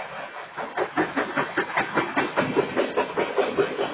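BNSF diesel locomotives rolling past, their wheels clacking over the rail joints in an even rhythm of about five knocks a second that starts about a second in.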